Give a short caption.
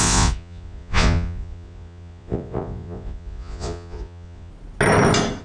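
Small metal parts of a toy car being taken apart by hand: scattered clicks and knocks of sheet-metal pieces and axle parts.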